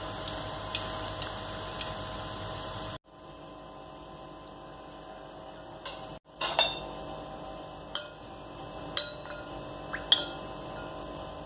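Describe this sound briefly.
Kitchen utensils and dishes clinking now and then over a steady hum.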